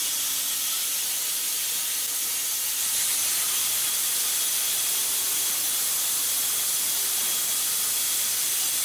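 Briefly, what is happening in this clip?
Band sawmill blade cutting through a log, a steady high hiss over a faint low motor hum.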